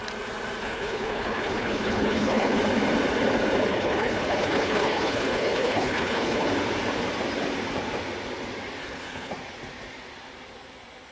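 A DB V 100 diesel-hydraulic locomotive and its train of vintage passenger coaches rolling past. The locomotive's engine hum fades in the first second or so, then the rumble of the coach wheels on the rails swells to a peak and dies away as the train recedes.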